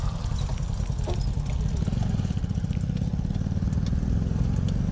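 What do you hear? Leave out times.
Wind buffeting the microphone of a camera on a moving bicycle: a loud, steady low rumble, with faint scattered clicks over it.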